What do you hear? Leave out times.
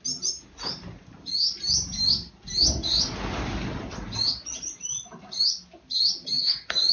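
A flock of Gouldian finches and their juveniles chirping, with short high calls, singly and in quick clusters, throughout, and a few soft rustles and bumps in between.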